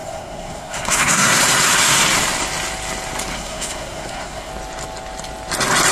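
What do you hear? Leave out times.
Hot water poured in several portions into caramelized sugar in a stainless steel saucepan.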